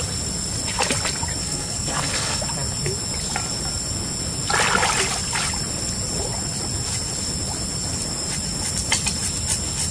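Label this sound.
cleaver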